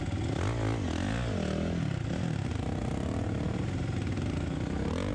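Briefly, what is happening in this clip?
Off-road motorcycle engine running loudly under a rider's throttle, its pitch rising and falling repeatedly as the bike is ridden along a trail.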